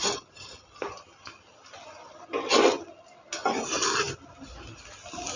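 Wire spider skimmer scraping and clinking against a pan as chicken pieces are stirred and lifted out of hot frying oil. There are several short scrapes, the loudest about two and a half seconds in and a longer one around three and a half seconds in, over a faint sizzle of the oil.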